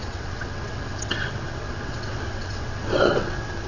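A single faint computer mouse click about a second in, over a steady low hum.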